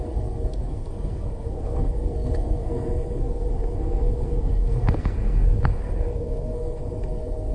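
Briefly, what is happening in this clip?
Amtrak passenger train rolling along the track, heard from inside the car.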